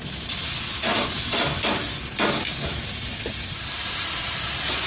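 Marinated fish fillets sizzling as they are laid with metal tongs onto a hot perforated grill grate on a gas grill, with a few sharp clicks in the first few seconds.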